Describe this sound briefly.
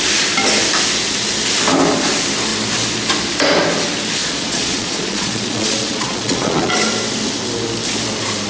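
Vermicelli frying in a little ghee in a steel wok, a steady sizzle.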